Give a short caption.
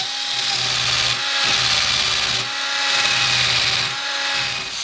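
Scattered scraping and clicks of hand-tool work on the cutter's wooden base.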